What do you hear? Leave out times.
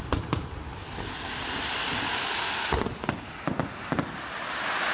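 Fireworks display: aerial shells going off in quick succession as a string of sharp bangs and booms.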